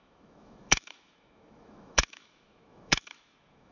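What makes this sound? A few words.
pistol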